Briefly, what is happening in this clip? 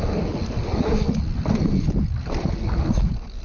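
Wind buffeting an action camera's microphone as a Scott Genius full-suspension mountain bike rides fast down a dirt trail, mixed with its tyres rumbling over the ground. The noise is loud and steady, with a few brief lulls.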